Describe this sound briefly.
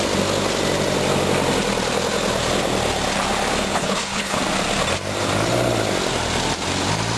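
Series Land Rover pickup's engine running off-road, its revs rising and falling again and again as the throttle is worked through the mud.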